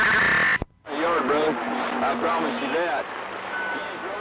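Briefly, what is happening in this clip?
CB radio audio.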